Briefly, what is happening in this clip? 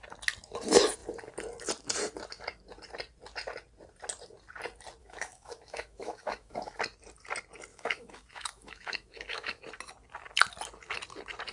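Close-miked chewing and biting of spicy stir-fried pork (jeyuk-bokkeum) and rice, full of short wet mouth clicks, with a few louder bites.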